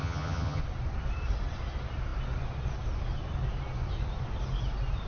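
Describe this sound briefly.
Open-field outdoor ambience: small birds chirping faintly and sparsely over a low, steady rumble of wind on the microphone.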